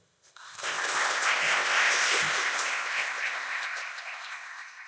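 Audience applauding, starting about half a second in, loudest in the first couple of seconds and then fading away near the end.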